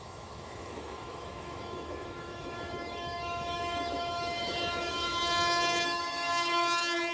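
Indian Railways electric locomotive air horn sounding one long blast of about six seconds, loudest as the trains meet and cutting off sharply near the end, over the rumble and wheel clatter of the moving train.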